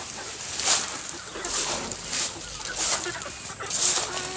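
Steps rustling through grass and low ground cover, about one every three-quarters of a second, with chickens clucking faintly.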